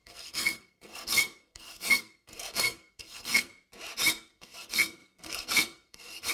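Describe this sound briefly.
A saw file rasping across the teeth of a Spear & Jackson handsaw held in a saw vise, in a steady rhythm of even strokes, each with a short high ring. The teeth are being filed square across to turn a crosscut saw into a rip saw. The saw's steel gives the file firm, even resistance: neither too hard nor too soft.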